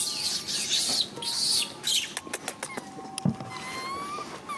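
Scratchy rustling for the first couple of seconds, then a few sharp clicks and a thump. Near the end a baby long-tailed macaque gives thin, rising squeaky cries.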